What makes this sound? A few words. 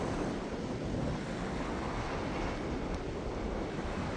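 ocean waves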